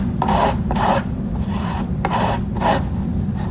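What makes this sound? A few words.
spatula scraping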